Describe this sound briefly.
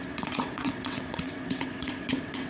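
Yogurt being scraped and tapped out of a yellow plastic container into a steel bowl of raw chicken.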